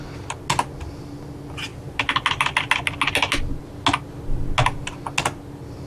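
Computer keyboard keys being pressed: a single sharp keystroke about half a second in, a quick run of about a dozen keystrokes in the middle, then a few more presses and a last sharp one near the end, over a faint steady hum.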